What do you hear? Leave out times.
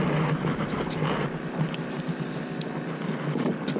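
A steady low mechanical hum.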